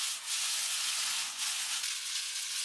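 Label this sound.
rustling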